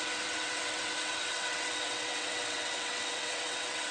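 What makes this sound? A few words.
chain saw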